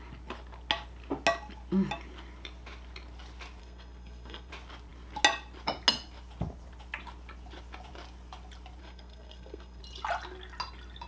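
Close-miked eating of a forkful of salad: a wooden spoon taps and scrapes on the ceramic plate as the bite is taken, then crunchy chewing with wet mouth clicks and smacks. The sharpest clicks come about halfway through.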